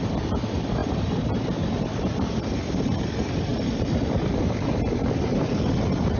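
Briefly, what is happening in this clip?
Steady traffic noise from a moving street, with engines and tyres on the road and a low wind rumble on the microphone.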